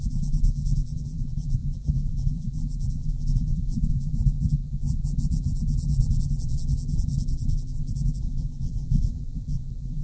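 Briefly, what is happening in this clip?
Colored pencil scratching on paper in continuous quick back-and-forth shading strokes, close-miked, with a dull low undertone beneath the scratchy texture.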